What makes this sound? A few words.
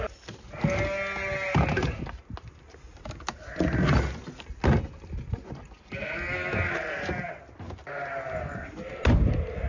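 sheep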